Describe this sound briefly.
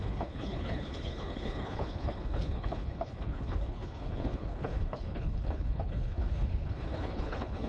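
Narrow-gauge steam train passing close by.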